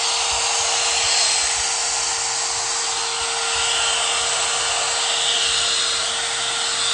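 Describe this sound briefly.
A one-step hot-air brush (hair dryer and round brush in one) runs steadily, blowing air with a steady motor whine. Its sound swells and dips a little as it is drawn through the hair.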